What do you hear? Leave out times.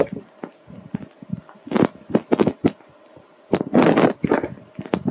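Close-up eating sounds of a baby macaque: irregular bursts of chewing, lip-smacking and fruit being handled, with sharp little clicks.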